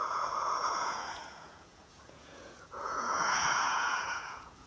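Two long, breathy whooshes of a person's breath blown close to the microphone, one near the start and one about two and a half seconds in.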